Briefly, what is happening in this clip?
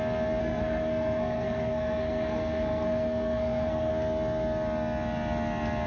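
Airbus A320's IAE V2500 turbofan engines buzzing at climb thrust, heard from inside the cabin: a loud, steady drone of many held tones over a low rumble.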